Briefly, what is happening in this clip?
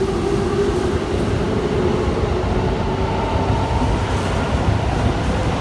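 Keikyu twelve-car limited express train pulling out along the platform, its motor whine climbing slowly and steadily in pitch as it gathers speed over the rumble of the wheels.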